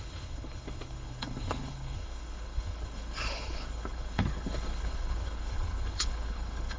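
Low steady rumble of an idling vehicle engine, with a short hiss about three and a half seconds in and a few sharp clicks, the loudest near the end.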